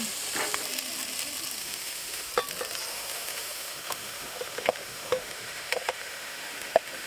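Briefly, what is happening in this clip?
Onions, garlic and vegetables frying and sizzling in a cast-iron Dutch oven over a campfire, stirred with a wooden spatula.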